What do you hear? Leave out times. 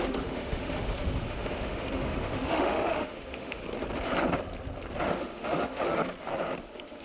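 Mountain bike on the move: wind buffeting the chest-mounted action camera's microphone over the rolling of the tyres on a rough trail.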